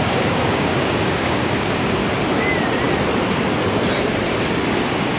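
Waterfall rushing steadily over rock: a constant, even wash of falling water.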